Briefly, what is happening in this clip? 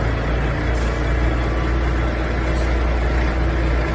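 Heavy diesel engine running steadily, a low rumble with a faint steady whine above it.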